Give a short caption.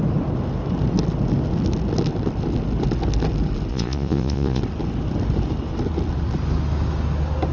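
Steady rush of wind and road noise on a handlebar-mounted action camera riding on a moving bicycle.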